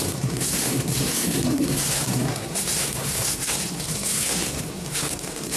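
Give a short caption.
Footsteps crunching through dry pine needles and leaf litter at a walking pace, an uneven run of crackles with a low rumble underneath.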